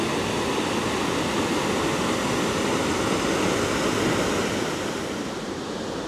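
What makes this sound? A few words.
ambient noise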